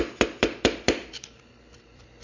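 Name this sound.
scraper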